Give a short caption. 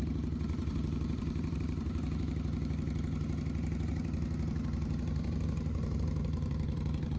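Indian Scout Bobber's 1133cc V-twin engine idling steadily after a cold start, with a deep, even exhaust note.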